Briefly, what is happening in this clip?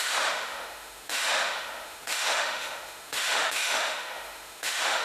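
Kel-Tec P17 .22 LR pistol fired without a suppressor.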